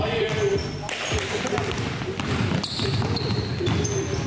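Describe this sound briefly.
Basketball game on a hardwood gym floor: the ball dribbled and bouncing, with players' voices calling out on court.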